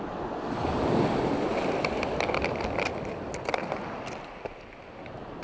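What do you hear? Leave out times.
Shore waves breaking and washing up a sandy beach.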